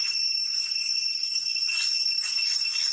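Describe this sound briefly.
A steady, high-pitched insect drone runs throughout.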